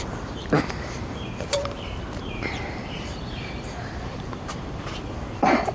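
A person coughing: a short cough about a second in, another soon after, and a louder pair of coughs close together near the end.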